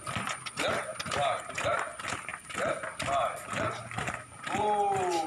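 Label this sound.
drill commands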